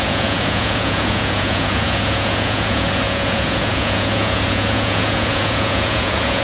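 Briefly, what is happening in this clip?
Steady noise of a C-130's turboprop engines and rushing air inside the cargo bay with the rear ramp open in flight: a constant low drone with a faint higher whine that fades in and out.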